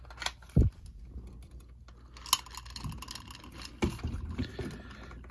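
Hard plastic parts of a 12-inch Marvin the Martian robot action figure knocking and clicking as the claw arm's shoulder joint is worked into the torso socket. There are scattered light clicks and a duller thump about a second in.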